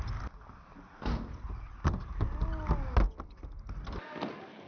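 Inline skates rolling on a concrete skatepark, a deep rumble close to the ground, broken by about five sharp clacks of the skates striking ledges and rails. The rumble cuts off about four seconds in.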